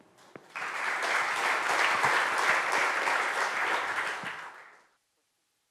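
Audience applauding. The clapping starts just under a second in, thins out, then cuts off abruptly about five seconds in.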